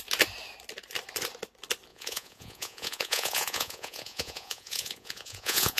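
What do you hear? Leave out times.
Foil Pokémon booster pack wrapper crinkling and rustling as the cards are slid out of the already-opened pack.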